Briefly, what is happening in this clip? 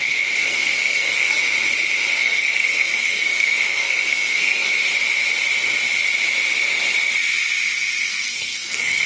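Airbrush hissing steadily as it sprays thinned paint in light coats at a low paint flow, with a steady high tone running through the hiss.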